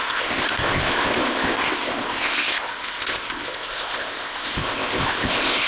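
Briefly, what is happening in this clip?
Banana leaves and a plastic bag rustling and crinkling in bursts as they are folded and handled, over waves washing on the rocks.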